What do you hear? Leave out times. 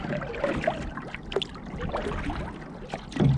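Canoe paddling on calm water: the paddle dipping and pulling, with water trickling and dripping off the blade in uneven swells.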